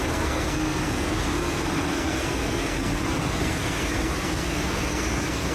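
Steady city background noise, a constant traffic-like rumble with a low hum through it and no distinct events.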